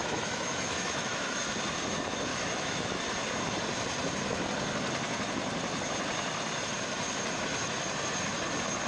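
Military helicopter running nearby: steady loud rotor and turbine noise with a thin, constant high whine over it.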